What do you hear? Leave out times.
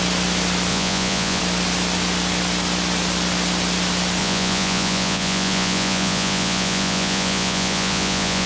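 Steady hiss of static with a constant low hum, the noise of a blank stretch of analogue videotape.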